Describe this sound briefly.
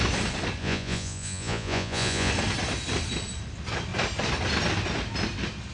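Empty coal hopper cars rolling past and clattering over rail diamond crossings.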